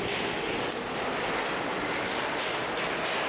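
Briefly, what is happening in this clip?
New York City subway train running past an underground platform.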